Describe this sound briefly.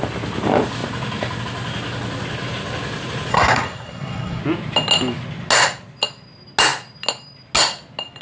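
Hammer striking the steel shaft and ball-bearing housing of a rotavator gearbox.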